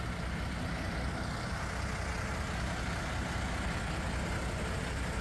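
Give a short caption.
MAN 19.361 truck's diesel engine idling steadily.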